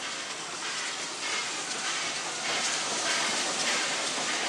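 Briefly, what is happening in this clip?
Steam locomotive working past at close range.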